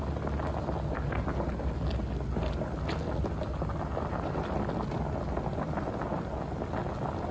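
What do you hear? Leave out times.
Water at a rolling boil in a stainless steel pot of vegetables on high heat, bubbling steadily with many small pops.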